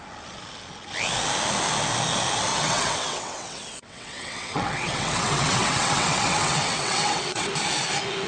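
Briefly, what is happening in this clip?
Electric drill boring into a small wooden block clamped in a bench vise, in two runs: each starts with a rising whine as the motor spins up.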